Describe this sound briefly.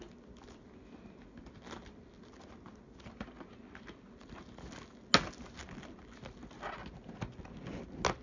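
Handling noises from a VHS tape being unboxed: soft rustling and crinkling with scattered sharp clicks of plastic.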